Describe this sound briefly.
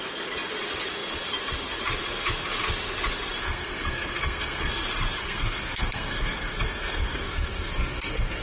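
Film sound-design soundtrack.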